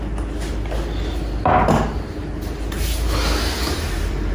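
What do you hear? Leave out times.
Beer poured from a can into a glass, with a few soft taps.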